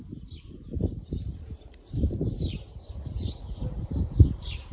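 Birds chirping, short calls repeated several times a second, over low rumbling and knocks; one louder thump near the end.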